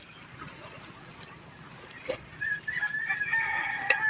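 A rooster crowing once, one long drawn-out call beginning a little past halfway, over light clicks from fish being picked out of a nylon gill net.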